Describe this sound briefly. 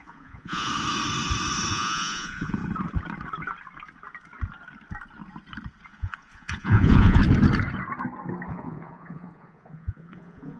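Diver breathing underwater through a scuba regulator.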